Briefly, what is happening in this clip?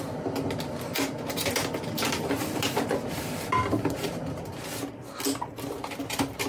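A large cardboard box being handled and turned on a table.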